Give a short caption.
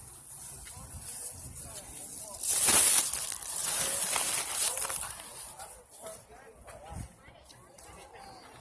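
Chatter of people at a busy outdoor market, with scattered clicks and knocks.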